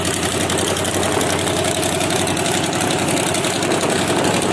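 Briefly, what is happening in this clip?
Naturally aspirated drag-race Ford pickup engine idling.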